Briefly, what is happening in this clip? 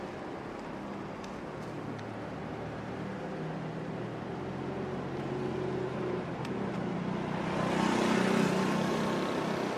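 Motor vehicles passing close on a wet street.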